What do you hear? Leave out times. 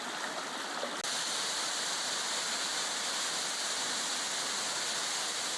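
Shallow stream rushing steadily over rocks.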